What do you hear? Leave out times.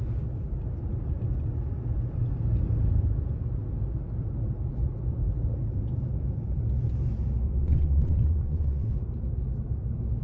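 Steady low rumble of a car driving on a road, heard from inside the cabin, with a few brief hissing swells in the road noise.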